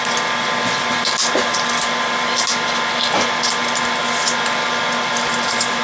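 Kitchen knife slicing a green bell pepper on a plastic cutting board: a few sharp knocks of the blade on the board, the loudest about one and a half seconds in, over a steady hum.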